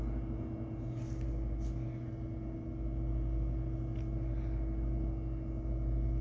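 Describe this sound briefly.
Passenger lift running in its shaft, a steady machine hum with a deep rumble heard through the closed landing doors, with a few faint clicks.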